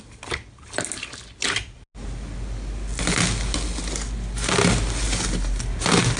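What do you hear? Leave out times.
Hands squeezing and pressing slime.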